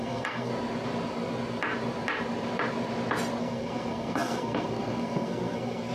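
Chef's knife slicing mushrooms on a wooden cutting board, the blade knocking the board about eight times at an uneven pace.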